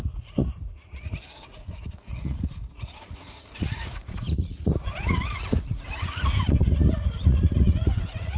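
Radio-controlled rock crawler climbing rock: its electric motor and drivetrain whine, the pitch wavering up and down with the throttle, loudest from about halfway through, over a heavy low rumble and knocking on the microphone.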